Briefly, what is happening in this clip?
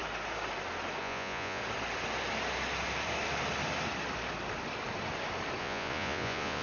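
Steady rushing noise of wind buffeting the microphone of a camera on a vehicle moving along wet sand, growing gradually louder.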